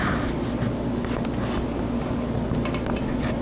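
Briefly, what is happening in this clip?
A few faint, scattered clicks and light taps over a steady low hum.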